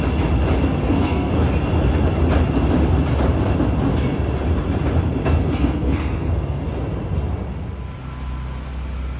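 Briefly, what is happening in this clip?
CTA 'L' rapid-transit train running on the tracks: a steady, loud rumble with wheel clatter.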